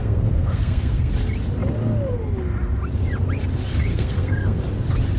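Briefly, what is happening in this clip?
Audi A4 quattro driven over snow, heard from inside the cabin: a steady low rumble of engine and tyres.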